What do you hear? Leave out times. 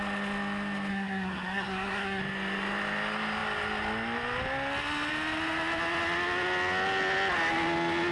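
BMW S1000RR's inline-four engine heard from on board at racing speed, over wind rush.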